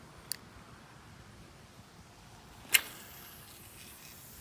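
A fishing rod and reel being cast: a faint click about half a second in, a sharp loud click about three seconds in, then a faint high hiss, over low wind rumble on the microphone.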